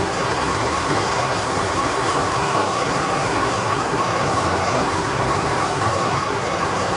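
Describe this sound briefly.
Harvestline mobile cable yarder running steadily, hauling its grapple carriage along the skyline.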